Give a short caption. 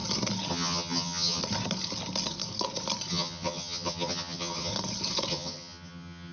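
Whole grapes in an oil-and-vinegar marinade being stirred by hand in a stainless steel bowl: dense, irregular wet clicking of grapes against each other and the metal.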